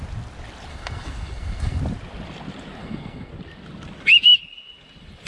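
A whistle blown about four seconds in: a short rising chirp, two quick blasts and a brief held note, a warning to swimmers to keep away from the cliffs. Before it, low wind noise on the microphone.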